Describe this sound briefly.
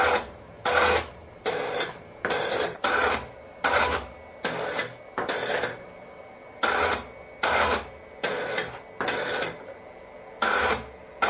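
Two stepper motors turning the plastic diaphragms of a 3D-printed shuttlecock dispenser open and shut in turn.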